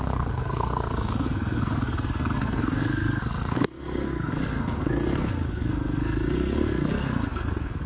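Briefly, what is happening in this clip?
Enduro motorcycle engine heard from the rider's own bike, run at low speed with the throttle blipped again and again, so the pitch rises and falls as the bike crawls over rough ground.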